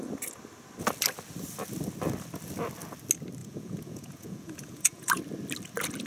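Scattered sharp clicks and knocks of hands handling a small fish and fishing tackle on an inflatable boat, over a low rustle.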